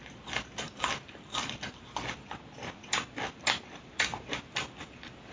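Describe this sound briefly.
Close-up mouth sounds of someone chewing grilled-pork larb and sticky rice.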